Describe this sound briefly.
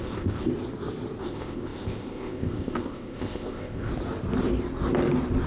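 Board duster rubbing across a whiteboard, wiping off marker writing in steady scrubbing strokes.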